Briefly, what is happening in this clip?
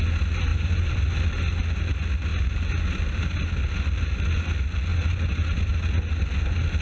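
WW1 replica biplane's engine running steadily in flight, a loud constant drone mixed with airflow rush.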